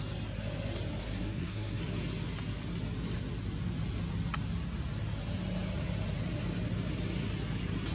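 Steady low rumble of motor vehicle engines, with one sharp click about four seconds in.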